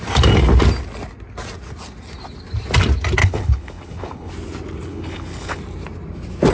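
Fishing tackle bag and gear being lifted out of a car and handled: a few knocks and clunks with fabric rustling, the sharpest about half a second in and again near the end, over a low rumble.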